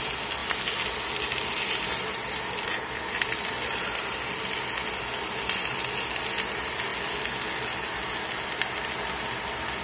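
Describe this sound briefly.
Fish fillets sizzling on aluminium foil in a hot pan, a steady frying hiss with scattered small pops and clicks, over a faint steady hum.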